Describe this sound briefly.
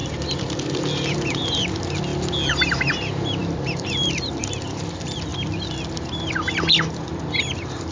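Farmyard poultry calling: many short, high peeps and clucks come in quick runs.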